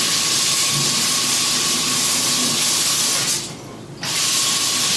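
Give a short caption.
Handheld torch blowing with a steady hiss as its flame is played over a wet acrylic pour, heating the paint to bring up cells.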